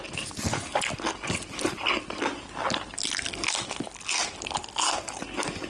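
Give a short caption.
Close-miked eating.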